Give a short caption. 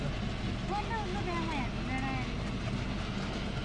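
Electric arc welding on a vehicle's leaf spring.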